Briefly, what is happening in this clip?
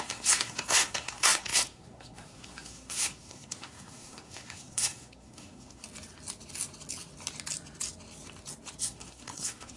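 Book-page paper being torn by hand.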